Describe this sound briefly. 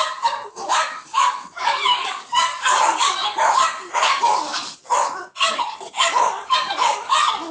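Several small dogs barking and yapping rapidly and almost without a break at a remote-control toy car, high-pitched and agitated, with a couple of brief lulls.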